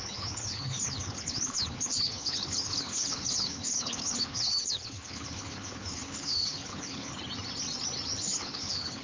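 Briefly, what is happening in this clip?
Mountain white-eye (pleci montanus) singing.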